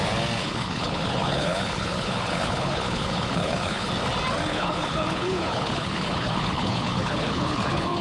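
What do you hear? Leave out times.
A crowd of two-stroke mopeds idling and blipping together in a steady, dense drone.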